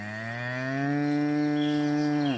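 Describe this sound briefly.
Dairy cows mooing.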